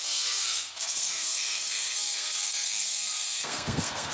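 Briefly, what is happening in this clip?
Irregular knocks and clatter of the steel Karmann Ghia chassis floor pan being handled on its stand.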